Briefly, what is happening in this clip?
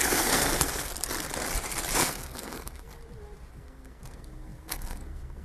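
Clothing and plastic packaging rustling and crinkling as a garment is handled, unfolded and pulled on. The sound comes in irregular bursts.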